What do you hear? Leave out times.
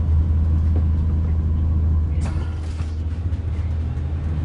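Cabin sound of an ADL Enviro 400H MMC hybrid double-decker bus under way: a steady low rumble from its drivetrain and the road.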